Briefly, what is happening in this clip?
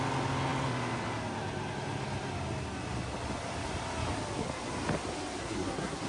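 Speedboat's outboard motors running steadily at speed, with the rush of water from the wake.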